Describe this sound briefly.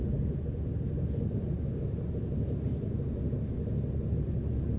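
Steady low rumble inside a passenger car of an ES2G Lastochka electric train running along the track.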